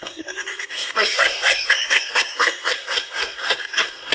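High-pitched laughter in quick, even pulses, about five a second, getting louder about a second in.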